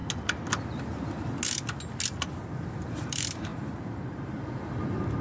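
A 3/8-inch drive socket ratchet tightening bolts: scattered sharp metallic ticks and two short runs of fine ratchet clicking on the back-swings, about a second and a half apart, over a steady low rumble.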